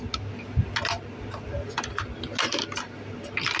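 Hard plastic parts of a 2006 My Little Pony playhouse clicking and knocking as a hand works its hinged mailbox and lid open and shut: about six separate sharp clicks, the loudest right at the start.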